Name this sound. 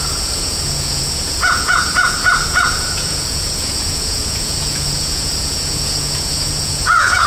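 peacock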